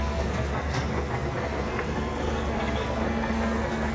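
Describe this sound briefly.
Heavy bulldozer's diesel engine running steadily.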